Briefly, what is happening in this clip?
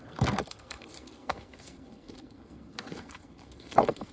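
Footsteps crunching and scuffing through dry leaf litter and twigs while climbing a steep wooded slope, with irregular sharp cracks and rustling bursts as brush is pushed aside.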